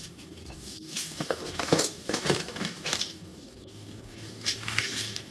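Handling noise: rustling and light knocks of shopping items being handled and set down, with paper seed packets near the end.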